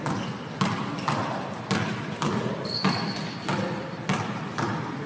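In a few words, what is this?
basketball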